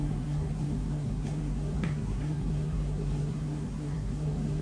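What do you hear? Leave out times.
Steady mechanical drone of a running motor, holding one pitch.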